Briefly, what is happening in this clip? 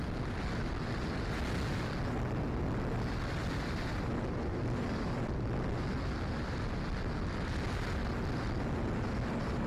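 Onboard a PZ Radian electric sailplane climbing under power: loud, steady rush of wind and airflow buffeting the camera's microphone.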